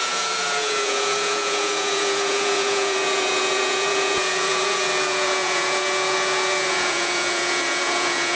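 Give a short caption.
Electric chainsaw mounted in an Alaskan-style chainsaw mill, ripping a log lengthwise: a steady motor whine with the chain cutting wood, its pitch sagging slightly under load.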